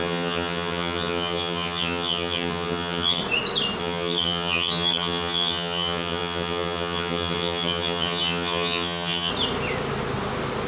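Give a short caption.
Steady hum of a honeybee colony flying at the hive entrances.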